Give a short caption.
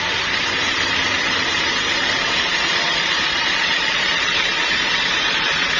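Homemade band sawmill running steadily, its blade cutting lengthwise through a large trembesi (rain tree) log.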